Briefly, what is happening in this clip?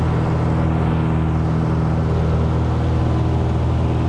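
Single-engine light aircraft's engine and propeller droning steadily in cruise-like flight, heard from inside the cabin; the pitch and level hold constant throughout.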